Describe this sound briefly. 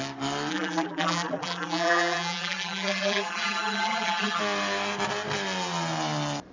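Fiat Panda's small petrol engine revving up and down as the car drives in tight circles, its pitch rising and falling, with tyre noise beneath.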